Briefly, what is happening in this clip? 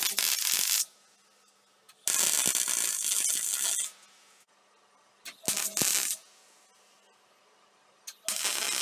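MIG welder arc crackling and spitting on steel plate in four short welds.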